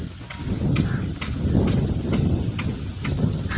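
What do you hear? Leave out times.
Dry sunflower stalks and leaves rustling and crackling as a bundle of them is carried through a crop field, with irregular sharp clicks throughout.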